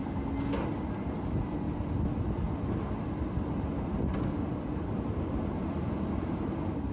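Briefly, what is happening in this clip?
Front-loader garbage truck lifting a dumpster over its cab and emptying it: the diesel engine revs rise and fall in long sweeps as the hydraulic arms work.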